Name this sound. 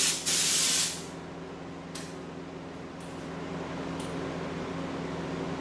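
spray gun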